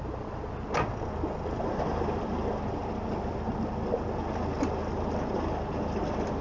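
Honda 150 four-stroke outboard idling steadily, with a sharp knock about a second in and a few lighter knocks later.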